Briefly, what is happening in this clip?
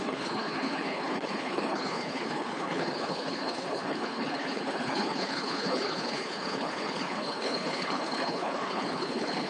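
Steady high whine of a model hydraulic pump, wavering in pitch as the RC wheeled excavator works its boom and bucket, over an even background of machine noise.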